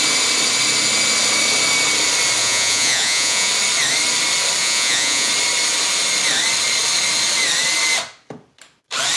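DeWalt cordless drill boring a hole into a wooden 2x4: a steady, loud motor whine that sags briefly in pitch about five times as the bit bites into the wood. It stops about 8 seconds in, then gives one short burst about a second later.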